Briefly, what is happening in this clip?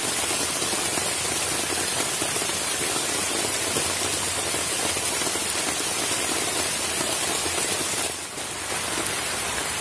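Rain falling steadily, an even pattering hiss.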